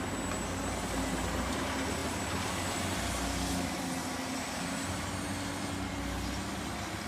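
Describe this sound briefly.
Huina 1594 remote-control excavator working in dirt.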